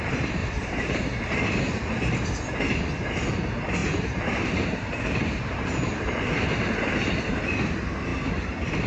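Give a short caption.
Double-stack intermodal container train rolling past close by: a steady heavy rumble with wheels clacking over the rail joints again and again.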